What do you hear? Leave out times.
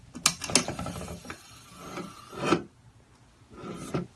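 Pop-up desk power socket pressed down and its tower sliding in its round housing.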